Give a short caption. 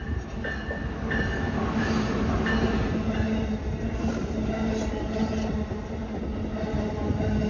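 A train running past.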